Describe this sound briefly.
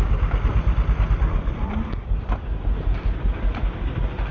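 Wind rumbling and buffeting on a handheld phone microphone, with irregular pulsing and crunching as the person filming walks over a dirt and gravel road.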